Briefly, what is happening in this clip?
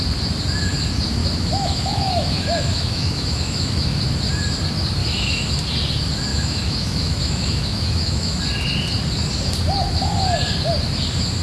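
Forest ambience.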